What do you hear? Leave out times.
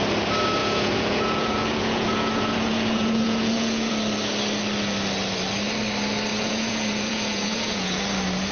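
466-cubic-inch diesel engine of a Limited Pro Stock pulling tractor running flat out under the weight of the sled, holding a steady high pitch.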